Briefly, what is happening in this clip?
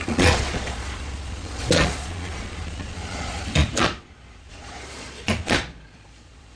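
Wooden cabinet doors in a travel trailer being opened and shut.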